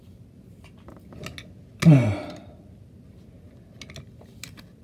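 Light clicks and taps of a small plastic toy truck being handled and pushed on carpet, with one short falling vocal groan about two seconds in.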